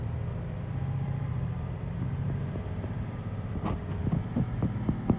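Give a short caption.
Diesel box truck's engine running while it drives, heard from inside the cab as a steady low drone.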